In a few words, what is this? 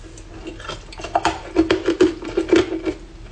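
ice chewing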